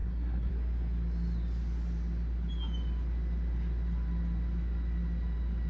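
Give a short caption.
Inside a TTC Line 1 subway car: the train's steady low rumble and hum, with a faint steady whine above it.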